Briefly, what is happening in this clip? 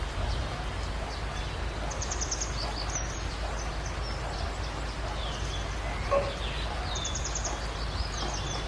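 Steady heavy rain with wild birds singing over it.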